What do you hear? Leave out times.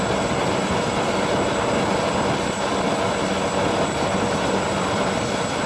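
Helicopter on a helideck with its rotor turning at idle: a steady, unchanging rush of turbine and rotor noise with a thin high whine over it.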